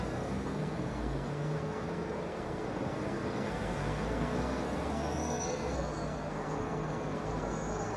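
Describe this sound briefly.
Street ambience: a steady hum of road traffic.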